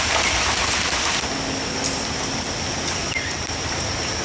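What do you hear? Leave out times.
Leaves and stems rustling as tomatoes and peppers are picked by hand, with a faint steady high tone behind.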